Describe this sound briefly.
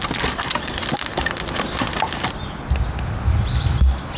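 Irregular bursts of rustling and crackling, dotted with sharp knocks and clicks.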